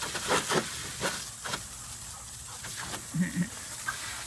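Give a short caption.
Garden hose spray hissing steadily, with short sharp sounds now and then and a dog panting as it chases the water stream.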